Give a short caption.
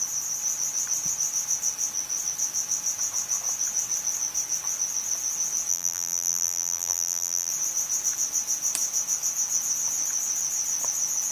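A steady, high-pitched cricket-like trill, pulsing rapidly and unbroken, with a couple of faint ticks.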